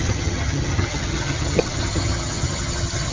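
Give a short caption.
A steady low hum like an idling motor, over a light hiss.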